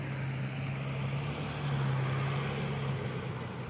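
A car driving past close by on the street: a steady low engine hum with road noise that grows louder toward the middle and fades again.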